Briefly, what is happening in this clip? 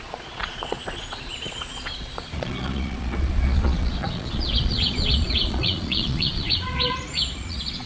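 Small birds chirping and calling.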